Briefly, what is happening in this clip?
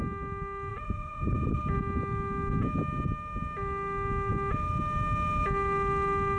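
Railway level-crossing warning alarm sounding with the barrier down, the sign that a train is approaching.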